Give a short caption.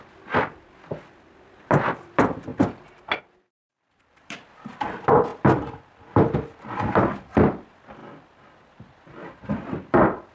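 Wooden boards being handled and set down on a workbench: a string of irregular knocks and scrapes of wood on wood.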